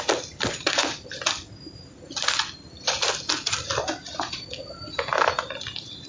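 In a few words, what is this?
handling noise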